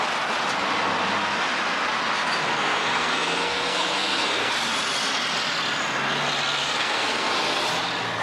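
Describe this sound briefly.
Heavy traffic with semi trucks' diesel engines pulling away and passing close by, their pitch rising and falling as they work through the gears.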